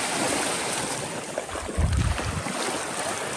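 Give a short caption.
Shallow lake water lapping and splashing around wading legs and feet, with wind on the microphone.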